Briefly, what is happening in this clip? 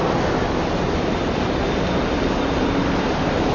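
Steady outdoor background noise: a low rumble with a hiss over it, without any clear single source standing out.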